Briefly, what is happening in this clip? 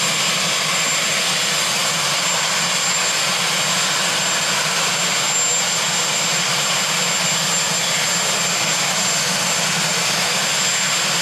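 Marine One, a Sikorsky VH-3D Sea King helicopter, running on the ground with its turbine engines going: a constant rushing noise with a thin high tone held steady over it.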